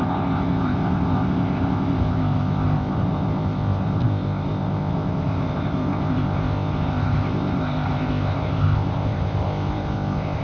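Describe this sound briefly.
Engine of an old Toyota dump truck pulling a load of stone at low speed: a steady low drone that grows louder as the truck comes closer.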